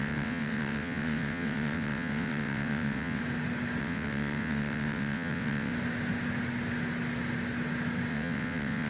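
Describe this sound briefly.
Steady mechanical hum with one constant low tone and an even hiss above it, unchanging throughout.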